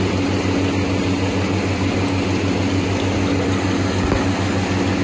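Steady machine hum with a constant low drone and an even rushing noise, as from a motor-driven fan or blower running. One sharp click about four seconds in.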